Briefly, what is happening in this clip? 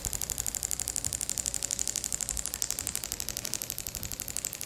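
Radial pressure wave (shockwave) therapy handpiece firing against the skin: a rapid, even stream of sharp clicks with a low hum underneath.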